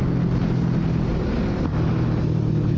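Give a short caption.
Sport motorcycle engine running under way, its pitch rising and falling as the throttle and gears change, with steady wind noise buffeting the microphone.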